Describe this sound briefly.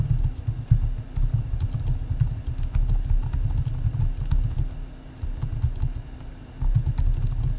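Typing on a computer keyboard: a steady run of keystrokes.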